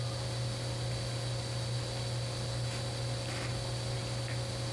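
Steady low electrical hum with a faint hiss under it, the background noise of the recording.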